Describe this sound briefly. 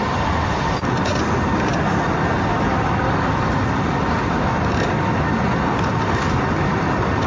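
Steady hum of a large air-conditioned hall.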